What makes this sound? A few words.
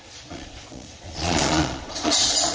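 frying pan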